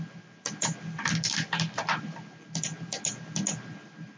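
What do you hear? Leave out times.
Computer keyboard typing.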